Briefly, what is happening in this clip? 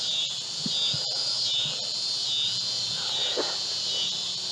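A chorus of insects singing high-pitched and pulsing steadily, with a few soft brushing thumps underneath.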